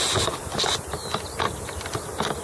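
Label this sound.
camera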